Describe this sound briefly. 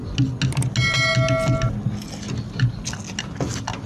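Noodles being slurped and chewed, with chopsticks clicking and scraping against plastic plates in many quick irregular taps.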